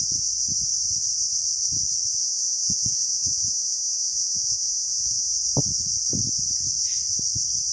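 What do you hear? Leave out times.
Insects droning in a continuous high-pitched chorus that never lets up, with scattered soft low ticks and pops underneath at irregular intervals.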